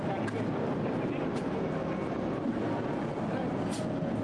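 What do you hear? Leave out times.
Dense, steady chatter of many overlapping voices in a busy trade-fair hall, with a few light clicks.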